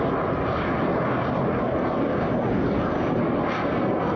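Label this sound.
jet engine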